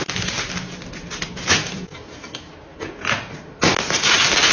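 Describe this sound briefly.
Hand work on a wall.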